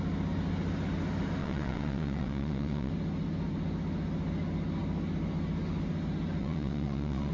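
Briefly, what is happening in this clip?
Underfloor diesel engine of a Northern Class 150 Sprinter diesel multiple unit, heard inside the carriage as a steady, even low drone with no rise or fall in pitch.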